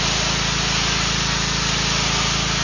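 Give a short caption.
Ryobi 2900 psi gas pressure washer running steadily, its engine humming under the loud, even hiss of the water jet striking a concrete walkway.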